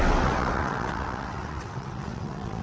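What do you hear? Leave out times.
Road traffic going by.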